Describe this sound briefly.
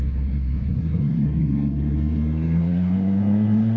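Yamaha MT-09's inline three-cylinder engine through an M4 aftermarket exhaust, revving up and down as the bike is ridden.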